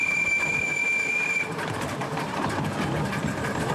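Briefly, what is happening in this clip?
A 7¼-inch gauge miniature steam locomotive running along with a steady rapid clatter.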